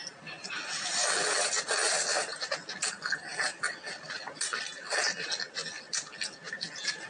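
Close-up slurping of long strands of kangkong (water spinach) in coconut-milk sauce, with a long slurp about half a second in and a shorter one about four and a half seconds in, between wet mouth clicks and light clinks of chopsticks on the bowl.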